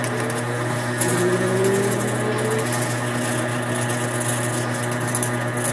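Felt-tip art marker rubbing on paper in quick strokes, with a few short rising squeaks in the first half, over a steady low hum.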